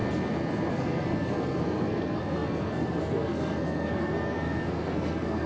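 Jet airliner cabin noise during the climb after take-off: the steady rush of the turbofan engines and airflow heard from a window seat, with a thin steady whine on top.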